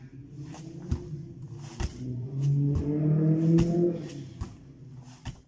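Bare feet and hands thumping on foam grappling mats during squat-jump 'frog' drills, the feet jumped back and forward, about ten thumps at uneven spacing. Under them a low drone rises slowly in pitch, loudest in the middle, and everything fades out just before the end.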